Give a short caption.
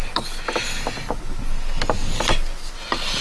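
Carbon steel knife blade stroked back and forth across a wet 6000-grit Japanese water stone coated in slurry: a soft wet scraping with irregular light clicks as each stroke starts and ends.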